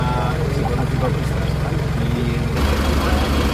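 Idling engines of fire trucks, a steady low hum with faint voices in the background. The hum turns deeper and stronger about two and a half seconds in. A rushing hiss from the burning forest cuts off just after the start.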